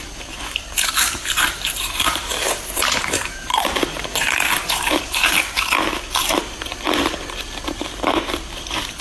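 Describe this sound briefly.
Clear ice cubes being bitten and chewed, a steady run of sharp crunches and cracks.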